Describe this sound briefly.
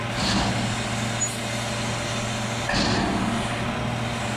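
Mack front-loader garbage truck's diesel engine running steadily while its forks lower and set down an emptied dumpster, with several sharp knocks and clanks.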